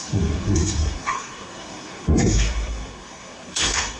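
A door being handled at its knob: two dull thuds, the louder about two seconds in, then a sharp latch click near the end.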